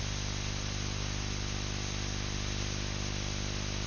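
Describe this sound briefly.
Steady hiss with a low electrical hum underneath, unchanging throughout, with no other sound.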